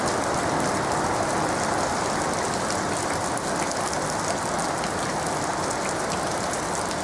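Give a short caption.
Steady rain falling on leaves and undergrowth.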